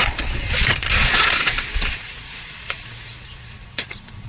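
Hard plastic dash trim panel being handled and pulled clear: rubbing and creaking with a sharp click just under a second in, dying down after about two seconds to a few faint ticks.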